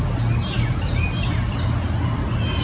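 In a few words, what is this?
bird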